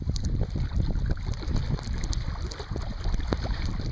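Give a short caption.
Wind buffeting the microphone with a heavy, gusting rumble, over choppy water slapping and splashing against a sea kayak's hull in many small, irregular hits.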